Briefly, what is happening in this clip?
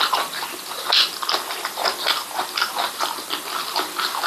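Close-up wet chewing and lip-smacking of a person eating spicy stewed beef and chicken intestines with rice by hand: a steady run of short sticky smacks and clicks.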